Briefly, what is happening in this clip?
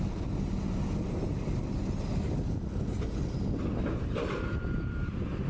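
Heavy construction machinery running steadily: a low diesel engine rumble with metallic rattling, as a crawler crane hoists a long steel pile casing.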